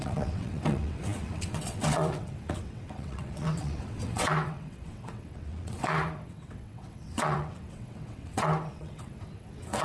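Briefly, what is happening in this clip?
Wooden chopsticks clicking rapidly against a dish while mixing marinated raw meat.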